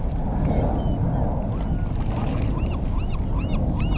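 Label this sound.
bird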